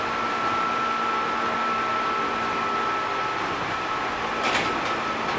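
Running sound of a JR East 205 series 600 subseries electric train heard from inside the car: a steady rumble of wheels and rails with a steady high tone above it, and a short cluster of clicks just under five seconds in.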